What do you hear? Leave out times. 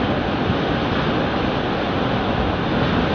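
Choppy sea waves washing and splashing over low concrete breakwater slabs in a steady surf, with wind buffeting the microphone.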